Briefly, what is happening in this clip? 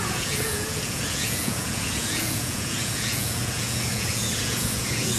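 Outdoor background.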